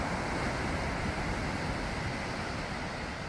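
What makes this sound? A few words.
ocean waves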